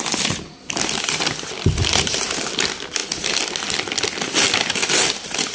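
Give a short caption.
Brown kraft-paper mailer bag crinkling and rustling in irregular crackles as hands pull at it and work it open with a knife.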